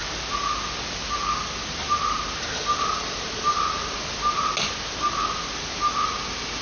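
A bird repeating a short whistled note about one and a half times a second, over a faint hiss from batter frying in hot oil. A single sharp click about four seconds in.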